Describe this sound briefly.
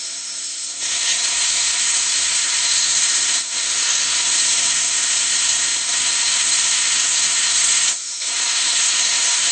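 Belt grinder running.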